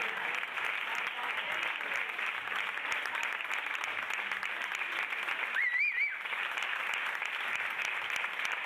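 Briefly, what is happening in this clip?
An audience applauding.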